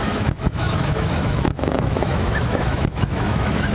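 Wind rumbling on the microphone, a loud steady noise with a few brief dropouts. No distinct firework bangs stand out.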